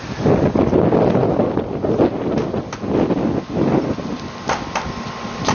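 RipStick caster board rolling on a concrete driveway: an uneven rolling rumble with a few sharp clicks, mixed with wind buffeting the microphone.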